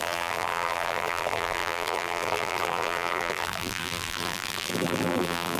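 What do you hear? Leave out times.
Water spraying from a hose onto potted young trees and into a plastic wading pool.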